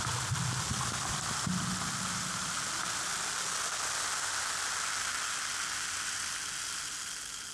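Carbonated water fizzing: a dense crackle of bursting bubbles, with a few low splashes in the first two seconds. It fades out near the end.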